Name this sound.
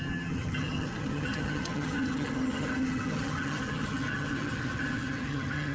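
freight train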